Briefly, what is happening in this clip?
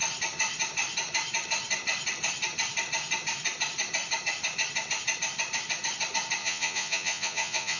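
Deming water pump converted to a steam engine, turned over by a belt from an electric motor.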